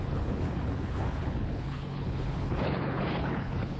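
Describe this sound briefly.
Sea-Doo GTI 130 jet ski's four-stroke Rotax 4-TEC engine running steadily under way, with water spray and wind rushing over the microphone.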